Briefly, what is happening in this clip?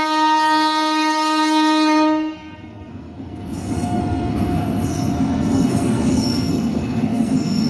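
Passenger train coaches running past at speed, a steady rumble of wheels on rail.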